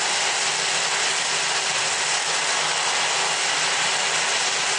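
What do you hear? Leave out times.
MIG welding arc burning steadily on a structural steel I-beam: one long, unbroken bead with an even hiss that holds a constant level throughout.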